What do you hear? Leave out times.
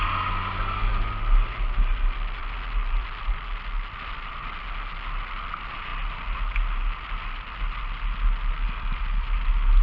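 Steady wind and tyre noise from a road bicycle rolling on a tarmac lane, with wind rumble on the microphone.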